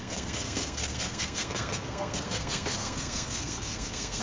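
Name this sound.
charcoal drawing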